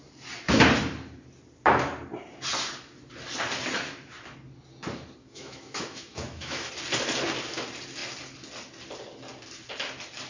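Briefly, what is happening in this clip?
White door-frame pieces being handled and set down on cardboard over the floor: several knocks and thuds.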